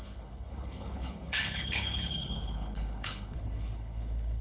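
Eggs cracked with a steel spoon over a glass bowl: a few sharp taps and cracks. The first comes about one and a half seconds in and leaves a short, high ringing tone. A steady low hum runs underneath.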